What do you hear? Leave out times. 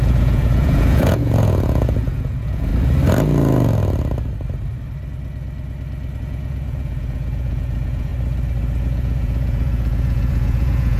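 2020 Harley-Davidson Road Glide's Milwaukee-Eight V-twin, running through a Khrome Werks 2-into-1 exhaust with three-step headers.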